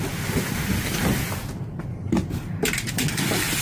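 Cardboard box being handled and cut into with a box cutter: a rustling, scraping noise, a short pause, then one sharp click about two seconds in and a few lighter clicks, with the rustling coming back near the end.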